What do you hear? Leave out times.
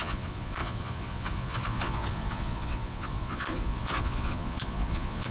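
Small, light clicks and taps of fingers handling an opened laptop's palmrest and keyboard cable connectors.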